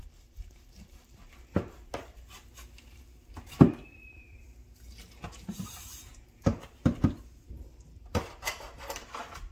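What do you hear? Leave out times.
A knife cutting a baked ham in a metal pan. Irregular clinks, knocks and scrapes of metal on the pan.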